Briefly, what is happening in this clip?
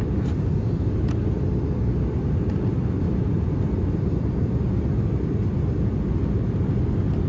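Cabin noise inside an Airbus A320-214 in flight: a steady low rumble of airflow and its CFM56-5B jet engines, with a faint constant hum above it.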